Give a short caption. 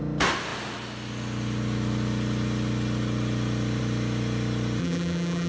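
Ship's air compressor running with a steady machinery hum.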